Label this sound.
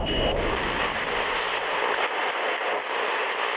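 noise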